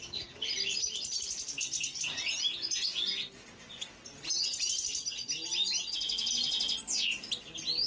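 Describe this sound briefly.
European goldfinches twittering and chirping continuously in quick, high, sliding notes. A few dull knocks sound among the calls.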